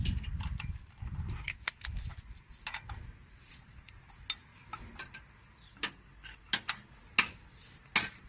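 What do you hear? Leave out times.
A metal wrench clicking and clinking on a bolt as a fitting on a truck air compressor is tightened: many sharp, irregular clicks.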